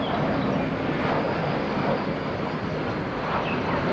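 Airbus A320 jet airliner on landing approach: a steady, loud rush of jet engine noise.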